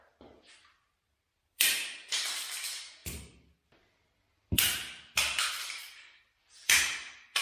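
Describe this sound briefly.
Rubber mallet striking plastic tile-leveling clips on a freshly tiled floor to knock them off.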